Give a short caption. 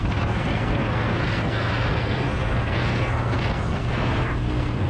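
Motorcycle engine running at highway speed under heavy wind rush on the microphone.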